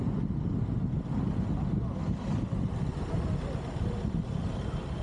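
Wind buffeting the microphone of a moving vehicle, a steady low rumble with the vehicle's running engine under it.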